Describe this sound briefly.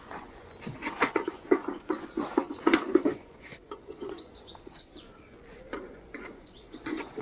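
Small birds chirping.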